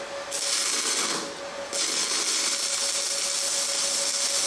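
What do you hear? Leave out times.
Stick welding with 3/32-inch 6010 rod (Lincoln Fleetweld 5P) at 70 amps on a Lincoln Square Wave TIG 205.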